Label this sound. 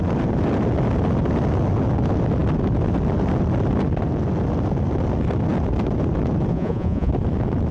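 wind noise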